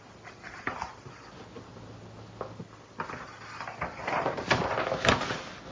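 Paper pages of a picture book being handled and turned: a few faint taps, then from about halfway a flurry of page rustling.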